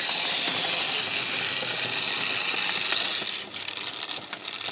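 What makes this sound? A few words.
model train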